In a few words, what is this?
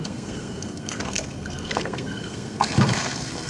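rowboat oars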